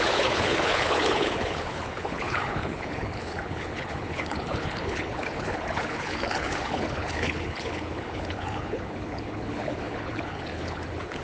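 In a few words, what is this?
wind and water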